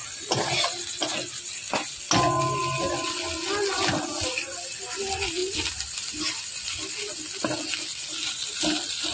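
A metal spoon stirring and scraping a thick mashed cutlet mixture in a metal kadai over a gas flame, with a light sizzle. Several sharp clinks of spoon on pan fall in the first few seconds, the loudest about two and a half seconds in, then steady scraping.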